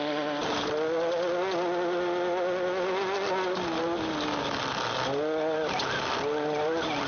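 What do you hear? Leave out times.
Off-road race buggy engine at high revs. It passes close, with the pitch dropping.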